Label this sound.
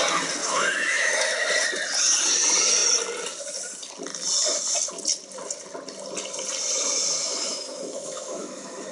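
water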